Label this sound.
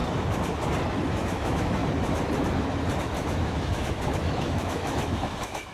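train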